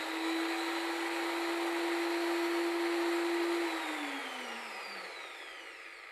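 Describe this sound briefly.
Double-insulated corded electric drill running free.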